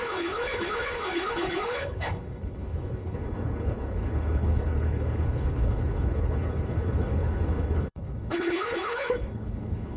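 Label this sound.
bus horn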